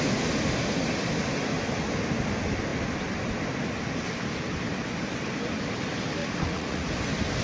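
Ocean surf: a steady rush of waves breaking and washing, with no distinct single wave crashes standing out.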